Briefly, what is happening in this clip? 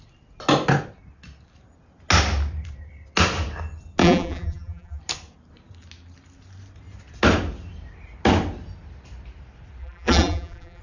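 Hatchet chopping through beef leg meat and bone on a wooden stump block.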